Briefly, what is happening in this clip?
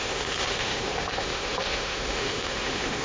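Ravioli sizzling in melted butter and sage in a nonstick frying pan, stirred with a wooden spatula.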